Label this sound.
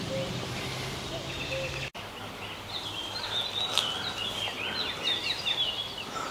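motorboat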